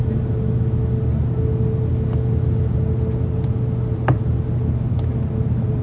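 Steady low hum with a faint steady tone above it, and one short click about two-thirds of the way in.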